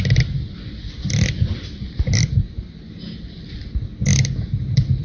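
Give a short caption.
Thread tap cutting a threaded hole in a Model T front wheel hub, worked in short turns: irregular clicks and creaks as the tap bites into the metal.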